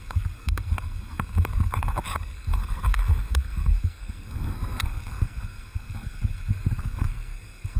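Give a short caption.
Irregular knocks, clicks and rubbing of a camera being handled and moved about, over a low rumble on the microphone.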